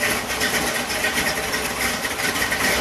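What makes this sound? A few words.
car engine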